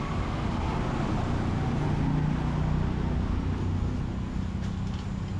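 Street traffic noise: a motor vehicle's engine running past, loudest about two seconds in, over a steady low road rumble.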